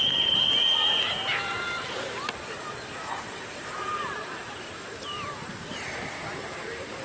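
Referee's whistle: one long, steady blast lasting about a second and a half, signalling a try scored by the posts. It is followed by faint shouts and voices across the field.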